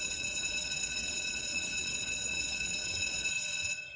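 Electric school bell ringing steadily in one continuous, unbroken high metallic ring, stopping abruptly at the end.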